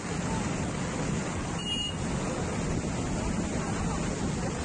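Flash-flood torrent rushing past: a steady, dense noise of fast muddy water. A brief high tone sounds about two seconds in.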